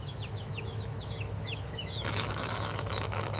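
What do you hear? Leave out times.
Many chicks peeping in quick, continuous high chirps over a steady low hum.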